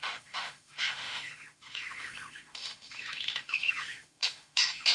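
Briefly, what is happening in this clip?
Budgerigar chattering and warbling: a quick, jumbled run of squawks, chirps and trills.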